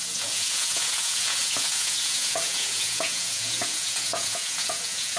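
Chopped onions sizzling steadily as they land in hot oil in a frying pan, the sizzle starting at once. Short sharp taps and scrapes of a wooden spatula against the plate and pan come every half second or so as the onions are pushed in.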